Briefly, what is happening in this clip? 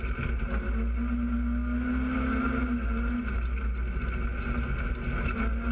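Polaris RZR side-by-side's engine running under way.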